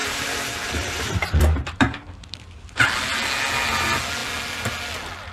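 Cordless electric screwdriver with a Torx T15 bit backing screws out of a dishwasher's door frame. It makes two runs, the second starting about two and a half seconds in and trailing off, with a few clicks in between.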